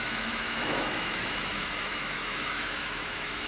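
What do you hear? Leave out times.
Pro-Cut PFM-900 on-car brake lathe running, its motor and drive giving a steady hum with a few steady whining tones while the feed screw turns slowly.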